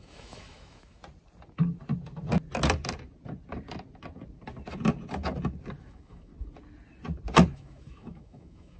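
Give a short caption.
Plastic fridge-vent parts on a motorhome's side wall being handled: the winter cover is worked out of the vent frame and the slatted grille is fitted in its place, making short plastic knocks, clicks and rattles.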